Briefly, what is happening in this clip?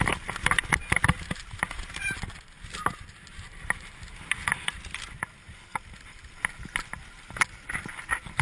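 Mountain bike ridden down a dirt forest trail, heard through a GoPro on the rider: tyres rumbling over dirt and roots, and the bike rattling, with sharp knocks over bumps.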